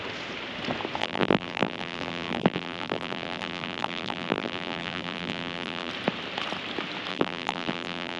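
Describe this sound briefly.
Steady rain falling on the lake and the boat: a constant hiss with frequent sharp taps of single drops.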